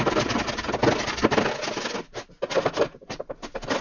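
Steel hand scraper scraping torch-softened sound deadener off a car's sheet-metal floor pan, in irregular strokes.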